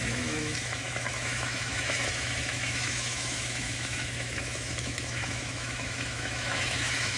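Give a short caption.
Prime rib steak sizzling steadily as it sears brown in foaming butter in a frying pan, with a few light clicks as a fork turns and lifts it.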